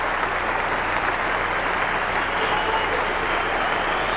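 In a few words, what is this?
audience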